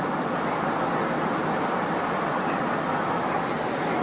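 Steady rushing noise inside a jet aircraft's cockpit at cruise altitude: an even hiss of air streaming over the flight deck, with no breaks or changes.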